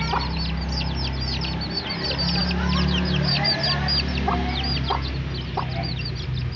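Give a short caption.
Chicks peeping continuously, many short, high, falling cheeps overlapping, over a steady low hum.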